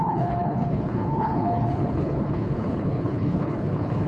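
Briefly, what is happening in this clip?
Steady rumble and hum of an MTR Kwun Tong line metro train heard from inside the car while it stands in the tunnel, with no wheel or track rhythm.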